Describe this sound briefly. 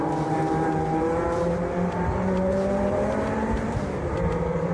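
Several race car engines running hard on the circuit, their overlapping notes rising steadily in pitch as the cars accelerate.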